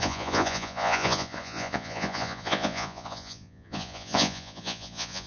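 Paper rustling and crinkling as printed instruction leaflets are handled, with many small irregular clicks and taps and a brief pause about three and a half seconds in.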